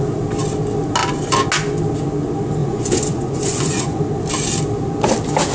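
Handling noise as the soil sample and its dish are set on a triple-beam balance pan: scattered clicks and clinks with a few short scraping rustles, the sharpest about one and a half seconds in and again near the end, over a steady low hum.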